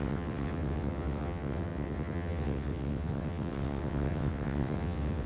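Engine and propeller of a small motorglider running at takeoff power, a steady drone over a rough rumble as it climbs away after liftoff.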